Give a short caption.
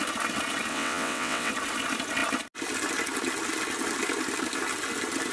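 Water pouring steadily from a pipe spout set in a stone wall and splashing into a shallow rock pool.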